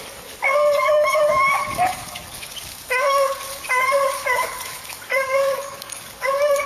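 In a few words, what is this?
dog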